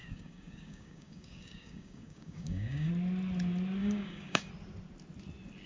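A cow lows once in the distance: a low, drawn-out moo that rises in pitch and then holds for about a second and a half. Small bird chirps come and go, and there is one sharp click just after the moo.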